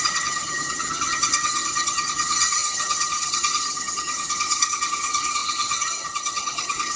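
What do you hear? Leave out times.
CS280 horizontal metal-cutting bandsaw with its blade cutting through a solid round metal bar: a steady ringing whine from the blade with a fast, even flutter.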